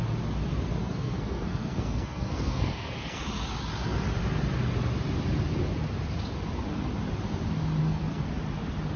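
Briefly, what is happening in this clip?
Steady road traffic, with vehicle engines running and vehicles passing one after another in a continuous rumble.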